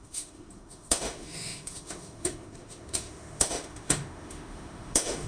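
Plastic DIN-rail terminal blocks clicking as they are snapped onto a metal mounting rail and pushed together: a series of sharp, irregular clicks, the loudest about half a second in and near the end.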